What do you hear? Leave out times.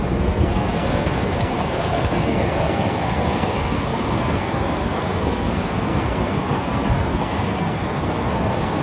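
Steady rush of a fast, shallow river running over white-water riffles.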